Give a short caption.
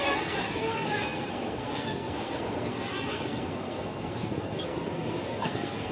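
Stadium ambience during a women's football match: a steady crowd murmur with players' shouts and calls from the pitch rising through it.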